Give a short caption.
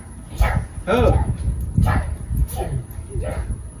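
Toddlers bouncing on a trampoline.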